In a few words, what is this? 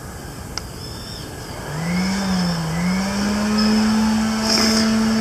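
motor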